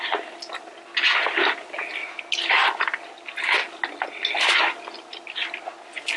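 Close-miked chewing and crunching of a mouthful of poke bowl, mixed with a plastic spork scraping and clicking in a paper bowl. The sounds come in short irregular bursts, a few louder crunches about two and a half, three and a half and four and a half seconds in.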